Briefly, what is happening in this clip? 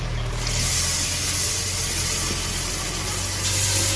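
A little water poured into hot oil and frying onion-spice masala in a clay handi, hissing and sizzling hard.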